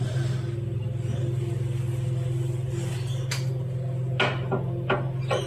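A steady low hum with a handful of sharp clicks and taps in the second half, the loudest about three-quarters of the way through.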